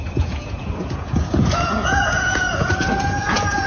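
A rooster crowing once, a single drawn-out call of about two seconds that rises, holds level and drops away at the end.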